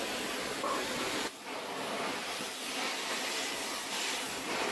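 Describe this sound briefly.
Oxy-fuel cutting torch hissing steadily as it cuts a bracket off a steel Jeep axle tube.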